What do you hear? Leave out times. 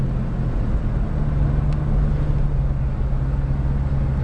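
Road noise inside a moving car's cabin: a steady low rumble of tyres and engine, the engine hum shifting in pitch a few times as the car's speed changes.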